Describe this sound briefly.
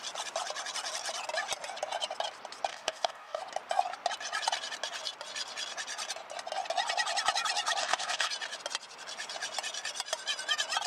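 Rapid, repeated stirring and scraping of a utensil in a metal bowl.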